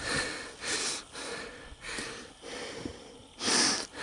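A person breathing hard close to the microphone, from the exertion of a steep rock climb. The breaths come as a series of loud, hissy puffs, with the loudest a little before the end.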